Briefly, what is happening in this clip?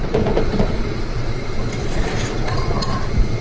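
Light knocks and clinks as a plastic dehydrator tray lined with parchment paper is handled on a table.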